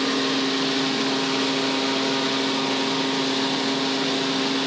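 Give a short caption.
Plastic granules-making line (Swaraj SX-GR250) running: its electric drives and belt-driven strand pelletizer make a steady machine hum under an even whirring hiss.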